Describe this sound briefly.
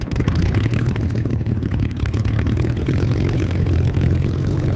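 Propeller aircraft engine running at a steady, even speed.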